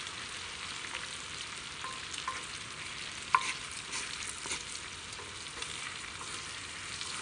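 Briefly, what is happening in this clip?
Meat sizzling in a disc pan over a campfire, with a few sharp clicks.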